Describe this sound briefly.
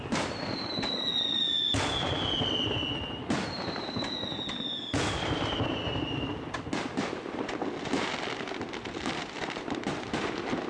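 Aerial fireworks display: a dense run of shell bursts and bangs throughout.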